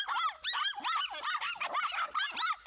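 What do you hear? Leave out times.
Several dogs barking and yelping over one another without pause, high-pitched, as they hold a tegu lizard at bay.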